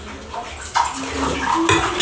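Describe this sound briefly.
Steel spoon clinking against a steel plate a few times as someone eats rice, over a steady rushing noise.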